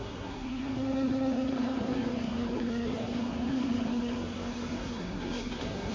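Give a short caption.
Volvo EC300E excavator's diesel engine running steadily at working speed, its pitch and load shifting as the boom swings and the bucket digs.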